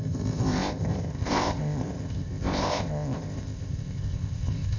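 An engine revving: three rev blips over a steady idle, each rising and falling in pitch, and the sound cuts off suddenly.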